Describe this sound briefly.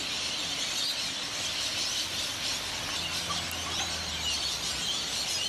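A flock of birds chattering and chirping without a break, over the low rumble of passing road traffic and trams.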